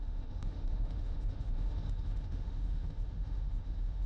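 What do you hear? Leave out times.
Wind rushing over the microphone while a Honda CRF250L is ridden at road speed, with the bike's single-cylinder engine running underneath and its pitch shifting as the rider speeds up and slows for the bends.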